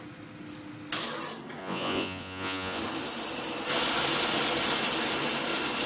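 Handheld shower head spraying water, a steady hiss that starts about a second in and grows louder in two steps.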